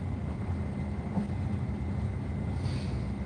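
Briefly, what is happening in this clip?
Intercity bus engine and road noise heard inside the passenger cabin while under way: a steady low rumble with a faint engine hum that drifts slightly in pitch.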